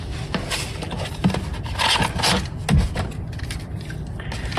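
Handling noises from a 120 film roll and a medium-format camera film insert being picked up and taken out of its case: a few light clicks and knocks with a short rustle around two seconds in, the loudest knock just before the end.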